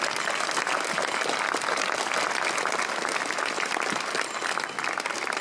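Crowd of spectators applauding: many hands clapping densely, thinning out near the end.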